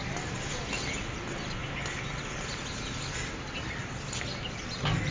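Birds chirping here and there over a steady low background hum, with one dull thump about five seconds in.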